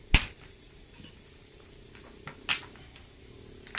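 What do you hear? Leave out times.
Sharp knocks of stone on stone as slabs and small stones are tapped into place in a stone path.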